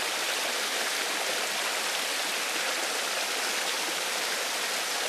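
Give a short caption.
Mountain stream running over rocks in a small cascade: a steady, even rush of water.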